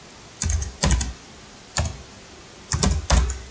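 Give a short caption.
Computer keyboard keys clicking as a web address is typed, in four short runs of keystrokes with pauses between them.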